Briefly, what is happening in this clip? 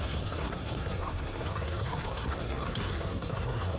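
Water trickling steadily into a small rocky pond, with brief splashes from small birds bathing in the shallows.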